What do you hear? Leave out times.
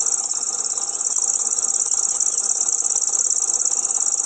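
Common grasshopper warbler reeling.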